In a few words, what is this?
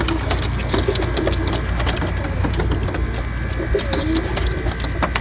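pigeon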